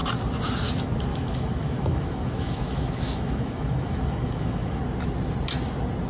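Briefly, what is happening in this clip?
Small lidded boxes being handled on a wooden table: light rubbing and scraping, with a few sharp taps.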